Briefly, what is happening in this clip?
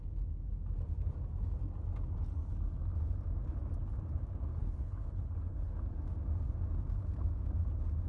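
Car driving along an unpaved forest road, heard from inside the cabin.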